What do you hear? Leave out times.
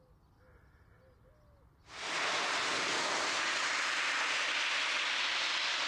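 Jet aircraft taxiing: a quieter steady engine rumble.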